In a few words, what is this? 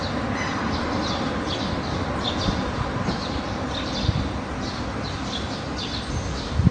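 birds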